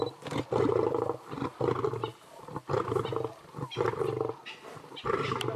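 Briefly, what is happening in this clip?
Male lions snarling and growling in repeated bouts at a young white rhino carcass as they contest the kill.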